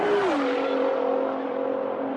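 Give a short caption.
Car driving fast on a highway, heard from a camera mounted outside the car.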